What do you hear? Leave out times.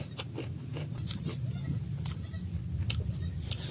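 Close-miked eating by hand: wet chewing, lip smacks and short clicks of fingers working rice and curry, over a steady low rumble.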